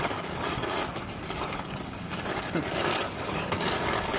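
A pedal surrey bike rolling over bumpy pavement: a steady rumble with rattling and knocking from the frame.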